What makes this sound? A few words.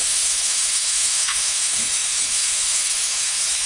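frying food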